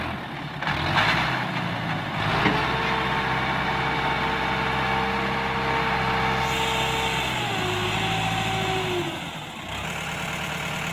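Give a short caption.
Sonalika tractor's diesel engine running under hydraulic load as the loaded tipping trolley is raised.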